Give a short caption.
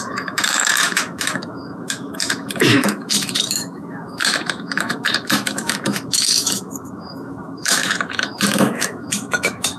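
Plastic LEGO bricks clicking and clattering as hands rummage through a loose pile and press bricks onto a baseplate: irregular sharp clicks, some louder clacks among them.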